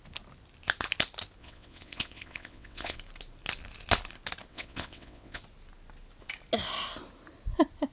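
Crinkly plastic wrap being torn and crumpled off a Mini Brands toy capsule ball. It makes a quick run of sharp crackles, then two longer rustles near the end.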